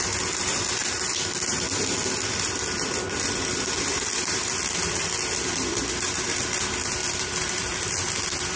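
Stick-welding arc crackling and sizzling steadily as a 3.2 mm electrode burns in one continuous run, the inverter welder set to stick mode at full amperage.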